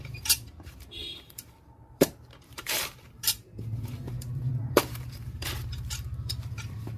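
Dry coconut husk cracking and tearing as a metal tool pries it open, with several sharp snaps, then the fibrous husk being pulled apart by hand. A steady low hum runs underneath and grows louder about halfway through.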